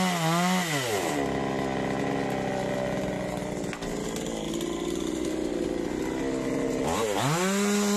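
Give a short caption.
Gasoline chainsaw cutting through a coconut palm trunk.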